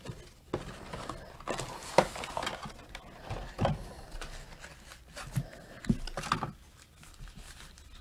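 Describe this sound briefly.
A 2020 Panini Phoenix football hobby box being opened and its stack of foil card packs slid out and handled, with irregular crinkling and rustling of cardboard and foil and several sharper cracks.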